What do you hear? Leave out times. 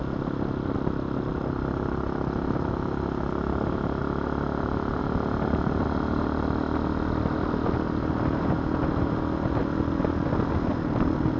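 TaoTao TBR7 dirt bike's single-cylinder four-stroke engine running steadily on the move, its pitch easing and rising a little with the throttle, under a constant rush of wind noise.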